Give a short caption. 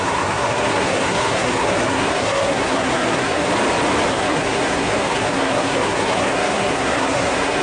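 Steady in-flight jet noise from a KC-135 tanker, an even rush of engine drone and airflow.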